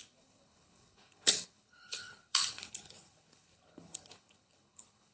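Mouth sounds of eating snails: about four sharp sucks and smacks as snail meat is sucked out of the shells, one with a brief thin whistle.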